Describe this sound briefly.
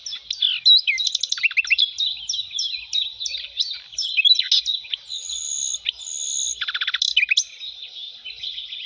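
Cockatiel chicks begging for food while being fed.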